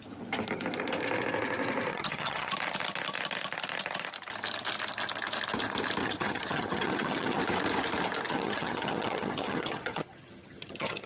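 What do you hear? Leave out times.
Billiard balls and small wooden balls clacking together and against the metal bars and wooden rails of a marble run as they roll down, a dense rapid clatter that grows louder and softer in stretches.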